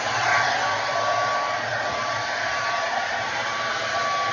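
Handheld hair dryer running steadily while blow-drying hair: an even rushing blow with a faint steady whine.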